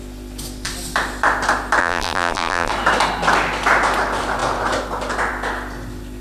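A small audience clapping for about five seconds, starting about half a second in, a few claps a second, then tapering off. Near the end comes a short high tone that rises in pitch.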